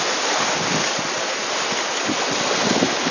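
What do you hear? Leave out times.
Water rushing and hissing along the hulls and churning in the wake of a sailing catamaran moving fast under sail, with wind buffeting the microphone.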